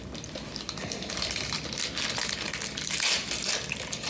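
Sealed trading card packs being handled and restacked, their wrappers crinkling faintly, with one brief louder crinkle a little after three seconds in.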